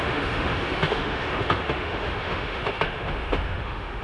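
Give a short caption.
A train passing close by: the Cockerill 2, a 1926 vertical-boiler steam locomotive, with its vintage passenger carriages, wheels clicking over the rail joints.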